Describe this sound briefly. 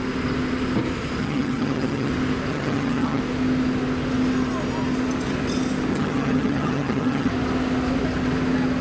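Open-top double-decker sightseeing bus moving through city traffic, heard from its open upper deck: a steady low hum with road and traffic noise.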